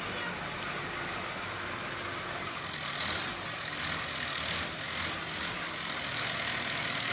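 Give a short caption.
Diesel engine of an asphalt paver finisher running steadily.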